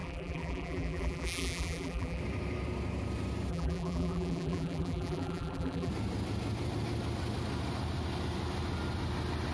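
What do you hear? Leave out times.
Diesel locomotive engine running steadily as a passenger train pulls away and rolls past, a low engine drone that holds at an even level.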